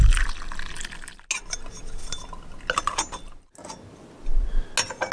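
Kitchen clatter: dishes, glass and utensils clinking in a run of short knocks, with some liquid sounds. The busiest stretch comes about four and a half seconds in.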